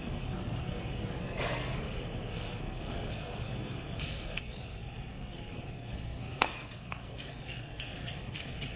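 Steady high-pitched insect chirring over a low background hum, with a sharp click about six and a half seconds in and a run of faint quick ticks near the end.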